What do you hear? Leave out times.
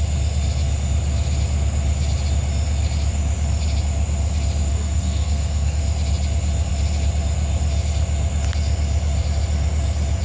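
Norfolk Southern EMD SD40-2 diesel locomotives, each with a 16-cylinder two-stroke 645 engine, idling at a standstill with a steady low rumble.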